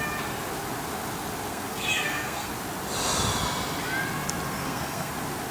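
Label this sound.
cat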